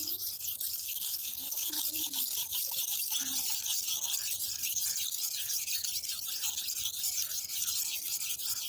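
Steel knife blade stroked repeatedly across a wet red sharpening stone: a steady, gritty scraping hiss of steel on stone.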